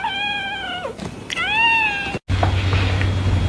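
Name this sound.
cat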